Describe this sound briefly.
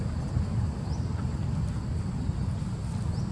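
Forest ambience of insects: a thin, steady high-pitched drone with faint short rising chirps, over a low rumble.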